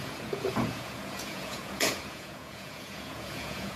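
One sharp tap about two seconds in: a metal fork struck against a raw eggshell to crack it. A few faint handling clicks come before it.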